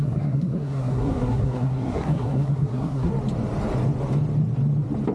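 Motorboat engine running steadily at an even pitch, with a low drone and a rushing haze over it.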